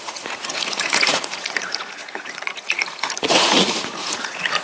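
Eating sounds at a table: chopsticks clicking lightly against stainless steel bowls while cold noodles are stirred and picked up. There are short louder noisy bursts about a second in and again around three and a half seconds in.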